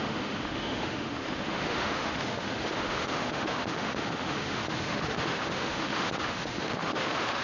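Heavy rain pouring down onto a moored sailing yacht and the marina water: a steady hiss with many sharp ticks of drops striking close by.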